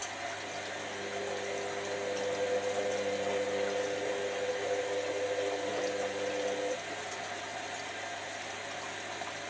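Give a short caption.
Hotpoint HV5L125 washing machine running, with a steady hum and water noise.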